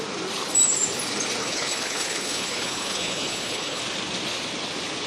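Road traffic noise, with a bus running close by and a brief high squeal about a second in.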